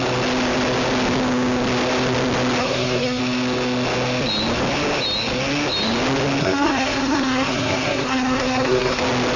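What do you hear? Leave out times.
Onboard sound of an RC model plane in flight: its motor and propeller droning steadily from under the wing, the pitch stepping up and down several times as the throttle changes, over rushing air noise.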